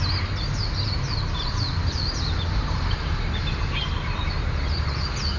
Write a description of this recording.
The park early in the morning, Sony PCM D50 + Soundman OKM II